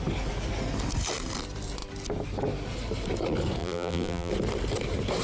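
Masking tape being handled and pressed onto a plastic milk bottle: scraping and crinkling, with a few sharp ticks about one and a half seconds in.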